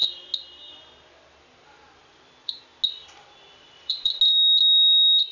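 Homemade earthquake alarm's buzzer beeping as the pendulum bob swinging in the copper-coil switch touches the coil and closes the circuit: a few short high blips, then a run of beeps turning into a steady tone about a second long near the end.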